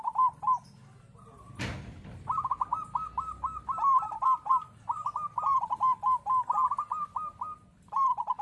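Zebra dove (perkutut) singing: rapid staccato cooing at a steady pitch, a short phrase, then a long run of quick notes, then another short phrase. A single sharp knock sounds about two seconds in.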